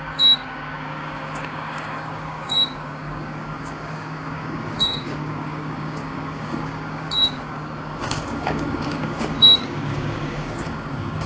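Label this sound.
induction cooker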